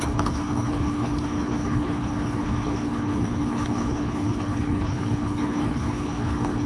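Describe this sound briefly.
Raccoon eating dry kibble from a bowl.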